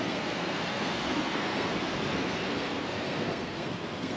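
Ocean surf washing in steadily, a continuous even rush of water noise.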